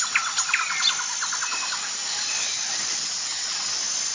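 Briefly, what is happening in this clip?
Birds calling in short trills and clusters of rapid notes several times, over a steady high-pitched, pulsing insect chorus.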